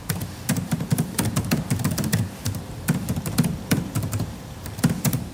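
Fingers typing on an HP laptop keyboard: a soft, irregular run of quick key clicks, several a second with short pauses between bursts.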